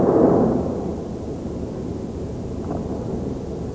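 Gusting hurricane wind and heavy rain: a loud rush of wind in the first second, then a softer, steady noise of wind and rain.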